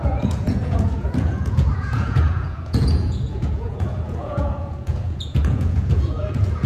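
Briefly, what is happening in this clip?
A basketball bouncing again and again on an indoor gym court during a pickup game, with players' voices calling out throughout. The sounds carry in a large hall.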